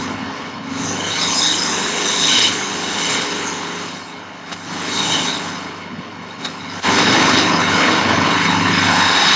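Bench grinder running with a polishing wheel charged with abrasive paste, a steel kitchen knife blade pressed against it. The rubbing hiss swells and fades several times as the blade is worked across the wheel, polishing out fine scratches.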